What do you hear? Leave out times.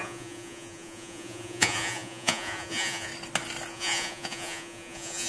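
A long-handled metal spoon stirring thick red lentil soup in a stainless steel pot.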